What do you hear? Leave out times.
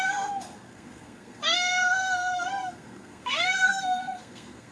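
Calico cat meowing repeatedly at a closed door, asking for it to be opened.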